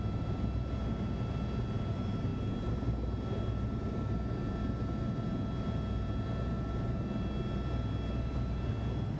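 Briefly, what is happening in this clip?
Helicopter's engine and rotor running at flight power, heard from inside the cabin as it lifts off the pad: a steady low rotor drone with a constant high whine over it.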